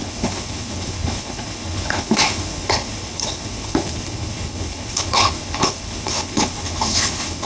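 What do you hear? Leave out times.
Small plastic toy bins and cups being handled and set down on a hard floor: irregular light clicks and knocks.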